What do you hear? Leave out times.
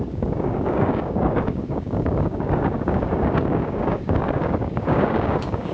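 Heavy trucks running close by.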